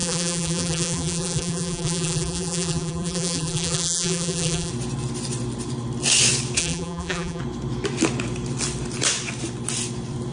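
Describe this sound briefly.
Seasoned panko breadcrumbs shaken and poured from a canister into a glass mixing bowl of ground beef.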